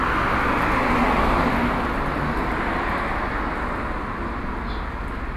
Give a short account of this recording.
Traffic Sound, Binaural recordings, Zoom H4n+ Soundman OKM II ( SoundMap20140117- 1)